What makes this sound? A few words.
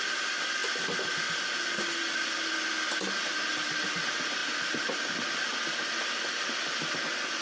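kitchen appliance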